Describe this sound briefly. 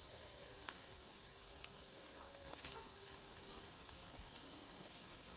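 A loud, steady, high-pitched drone of an insect chorus in the trees.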